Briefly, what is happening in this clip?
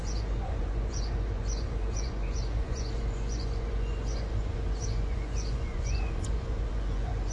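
A bird chirping over and over, evenly spaced, with a few warbling calls, over a steady low rumble.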